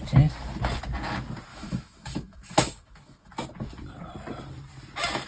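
Craft supplies being moved and handled on a desk while a stamp is searched for: rustling, with sharp clicks about two and a half seconds in and again near the end.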